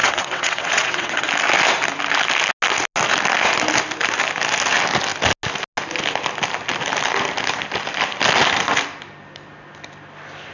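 Plastic crinkling and rustling, handled close to the microphone; it stops about nine seconds in. The sound cuts out for a split second a few times.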